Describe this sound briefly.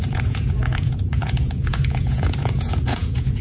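Scissors snipping open a foil trading-card pack, the foil wrapper crinkling and crackling in bursts as it is handled and the cards are pulled out.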